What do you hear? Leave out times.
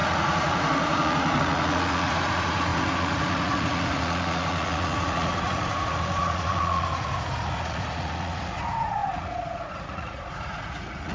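Kubota turbo-diesel tractor engine running steadily under load while pushing sand with a front blade.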